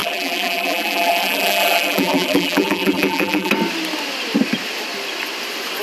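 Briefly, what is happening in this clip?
Impact wrench working a lug nut off a car wheel: a short rising whir.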